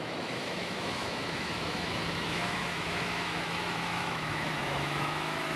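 Nissan Patrol off-roader's engine running under load as it drives through snow. A steady engine note comes through about one and a half seconds in and drops slightly in pitch near the end.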